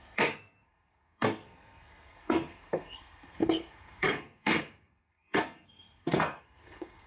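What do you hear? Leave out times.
Steel hammer blows on a punch driving the bearing cups out of a U-joint yoke.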